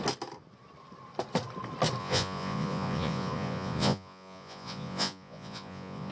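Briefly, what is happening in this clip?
Scattered clicks and knocks of a sailboat's deck hatch lid and fittings being handled, over a steady outdoor background. The sound cuts off suddenly several times.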